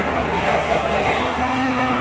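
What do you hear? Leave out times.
A toy RC excavator's small electric motors and gears whining steadily as it crawls on its tracks, over the hiss of shallow running water.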